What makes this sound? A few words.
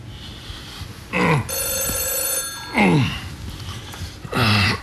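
telephone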